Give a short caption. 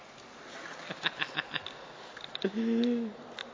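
Skateboard on a smooth concrete floor during a trick attempt. Light clicks of the board come first.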